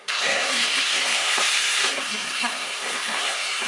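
Food sizzling in a hot frying pan on a gas hob. It starts suddenly about a third of a second in and carries on as a steady loud hiss.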